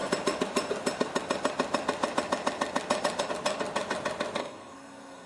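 Excavator-mounted hydraulic breaker pounding in a fast, even rhythm with a metallic ring, stopping abruptly about four and a half seconds in and leaving the machinery's engine running.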